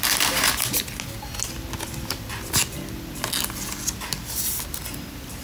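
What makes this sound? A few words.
trading cards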